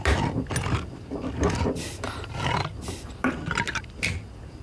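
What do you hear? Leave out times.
Hand can opener cutting open a metal can of dog food: irregular metallic clicks and short rasping turns, with a few sharper knocks.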